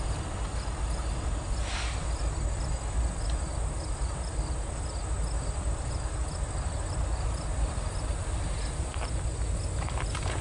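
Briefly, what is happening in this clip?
Field insects chirping steadily in a fast repeating rhythm over a continuous low rumble.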